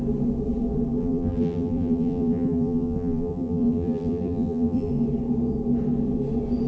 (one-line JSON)
{"title": "ringo - toilet ventilation", "date": "2014-11-22 14:05:00", "description": "ventilation at the men's toilet, Ringo Cafe, a familiar sound, disappearing soon.\n(Sony PCM D50, DPA4060)", "latitude": "52.49", "longitude": "13.42", "altitude": "45", "timezone": "Europe/Berlin"}